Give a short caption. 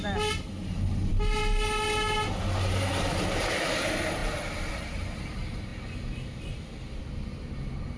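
Vehicle horn honking on a hill road.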